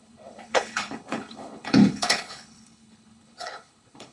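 Handling noise of a plastic USB hard-drive dock and its cable: a string of light clicks and knocks, with one louder thump about two seconds in as the dock is set down on a wooden desk, and a faint click near the end.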